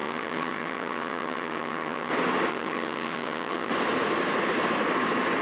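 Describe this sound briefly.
Turbine tour helicopters running on the pad: a loud, steady rush of rotor and engine noise with a high, even turbine whine.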